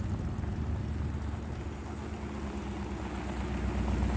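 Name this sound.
vehicle engine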